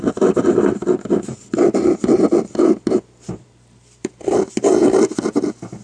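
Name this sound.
pen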